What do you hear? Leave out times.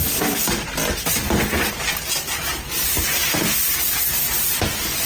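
Kitchen tap running into a steel sink while a range hood filter is rinsed and scrubbed under the stream, with occasional sharp knocks of handling.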